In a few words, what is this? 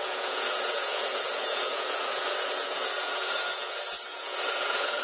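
chop saw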